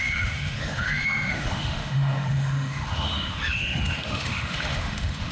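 A flock of lesser whistling ducks calling: a scatter of short, high whistles, several rising and falling, some overlapping. A brief low hum sounds underneath about two seconds in.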